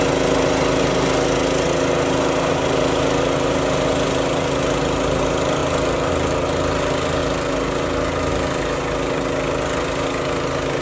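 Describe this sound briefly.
Snowblower's small engine running steadily, growing fainter as the machine moves away down the driveway.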